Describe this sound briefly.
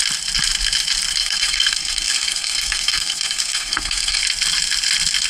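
Underwater ambience over a seagrass bed: a dense, steady crackle of snapping shrimp clicking.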